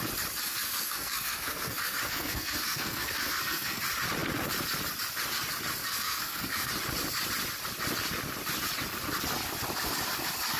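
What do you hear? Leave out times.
A train running on rails: steady running noise with many quick clicks throughout.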